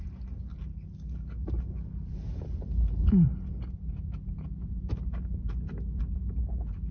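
Close-up mouth sounds of chewing a bite of cheesesteak sandwich: soft wet clicks and smacks throughout. About three seconds in there is a short hum through the nose that falls in pitch.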